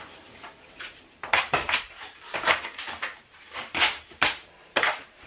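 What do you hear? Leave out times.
Plastic dough scraper cutting pizza dough into portions, knocking against the countertop in irregular taps.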